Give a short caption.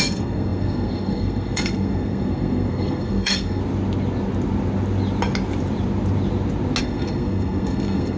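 Metal fork and spoon clinking and tapping against a ceramic bowl in scattered sharp knocks.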